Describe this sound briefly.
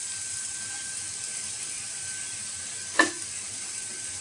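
Shallots, garlic paste and green chili sizzling in hot oil in a frying pan, with a spatula scraping and tapping against the pan as they are stirred.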